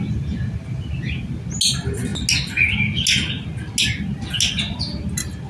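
Lovebirds giving a run of about six short, sharp chirps, one every two-thirds of a second or so, starting about one and a half seconds in.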